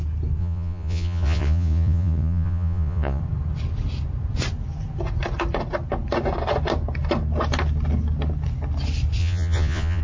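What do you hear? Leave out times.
Clicks and scrapes of an aviation-style cable connector and the port's cap being handled at a Bluetti AC200's DC input.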